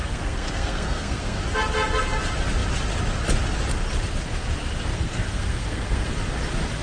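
Steady low traffic rumble at a busy road kerb, with one short car-horn toot about one and a half seconds in and a sharp click a little after the middle.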